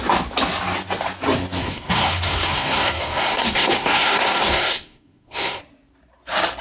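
Handling of a small cardboard box and paper packing as a mug is unboxed: cardboard flaps and paper wrapping rustle and crinkle, with a few sharp clicks. The rustling stops abruptly about four and a half seconds in, and two short rustles follow.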